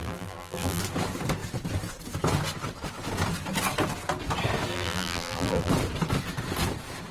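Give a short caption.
Irregular knocks, clicks and rustling from someone moving about and handling things, with the camera held close and jostled.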